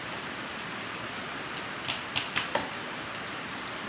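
Four sharp cracks from an airsoft gun in quick succession, about two seconds in, over a steady hiss.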